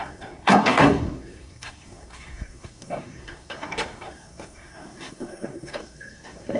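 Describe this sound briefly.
Knocks and rattles from the metal rails of a pickup's cargo bed as its gate is handled and tied shut.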